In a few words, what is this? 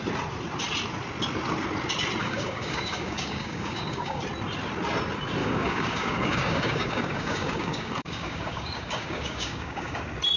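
truck traffic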